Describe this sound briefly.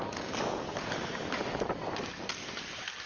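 Inline hockey skate wheels rolling and scraping on the rink floor close by, with many short sharp clicks of sticks and puck.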